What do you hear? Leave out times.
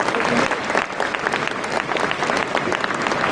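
Audience applauding.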